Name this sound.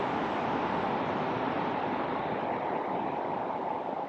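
waterfall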